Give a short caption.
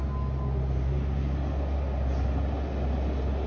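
A machine running steadily: a loud, low hum with an even hiss over it.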